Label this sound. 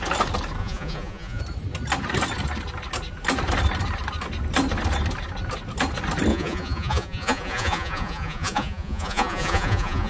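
lawn mower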